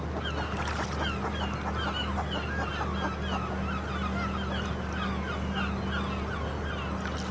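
Seabirds calling over open water: a rapid, continuous run of short squawking calls from several birds, with a steady low hum underneath.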